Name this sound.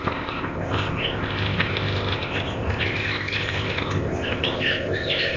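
finch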